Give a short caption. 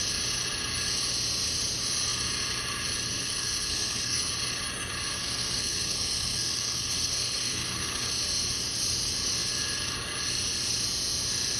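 Bench grinder running with a steady motor hum while the tip of a flat-blade screwdriver is pressed against the spinning wheel. The steel grinds with a hissing rasp as the tip is dressed square with a slight convex shape.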